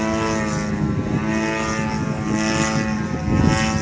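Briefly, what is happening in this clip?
Yak 54 aerobatic plane's propeller engine droning overhead, its pitch dipping and rising as it manoeuvres.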